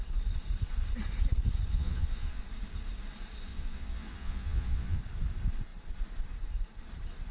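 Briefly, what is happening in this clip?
Enduro motorcycle engine running as the bike rides a dirt trail, the throttle rising and falling.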